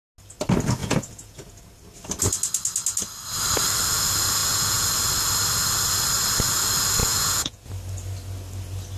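Gas stove burner being lit to heat sparge water: a quick run of about ten sharp igniter clicks, then the burner hissing steadily until it cuts off abruptly near the end.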